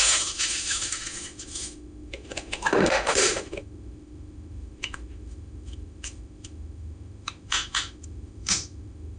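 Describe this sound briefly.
A small plastic box being handled, with scattered sharp clicks and knocks of its lid and sides.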